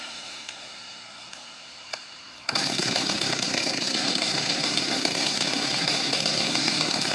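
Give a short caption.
Stihl MS 361 two-stroke chainsaw cutting through a log, its engine note sagging and recovering again and again under load.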